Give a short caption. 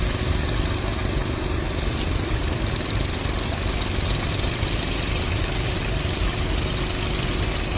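A steady low rumble of surf, with the faint steady drone of a fishing boat's engine over it.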